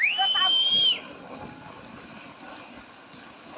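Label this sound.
landslide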